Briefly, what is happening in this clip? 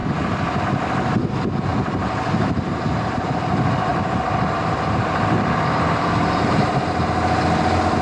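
Pickup truck with a camper driving on a snowy mountain road: steady engine and road noise.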